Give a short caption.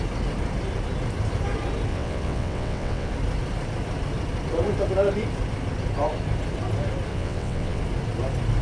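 Street traffic: a steady low engine rumble from road vehicles.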